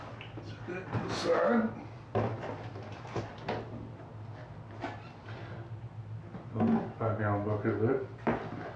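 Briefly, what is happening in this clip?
Irregular knocks, scrapes and rustles of cardboard and plastic as round white plastic brewing gear is handled and lifted out of a cardboard shipping box.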